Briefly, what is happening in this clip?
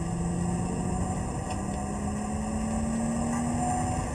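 BMW Z3 2.8's straight-six engine under load, heard from inside the cabin.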